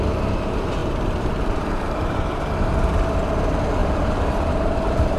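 A heavy engine running steadily: a loud, even low rumble with a steady tone above it.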